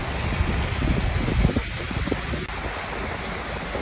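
Wind buffeting the phone's microphone in uneven low gusts, over the steady rush of water jetting from the dam's outlet and pouring over rocks.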